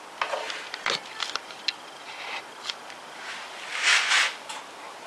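Scattered clicks and knocks of hands working on motorcycle parts, with one sharp knock about a second in and a short rustle a little past the middle.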